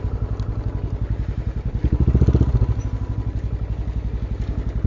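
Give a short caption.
Royal Enfield motorcycle's single-cylinder engine running at low road speed with a steady rapid beat.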